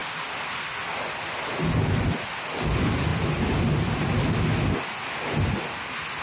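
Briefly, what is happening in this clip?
Tall waterfall (Tiger Falls) pouring into its plunge pool.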